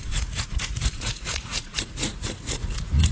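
A knife scraping scales off a grouper in quick, even strokes, about six or seven a second.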